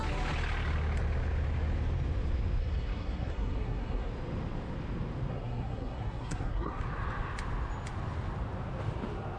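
Rumbling wind and road noise from riding a bicycle along a paved street, picked up by a camera mounted on the bike. It is loudest over the first few seconds, then eases, with a few sharp ticks in the second half.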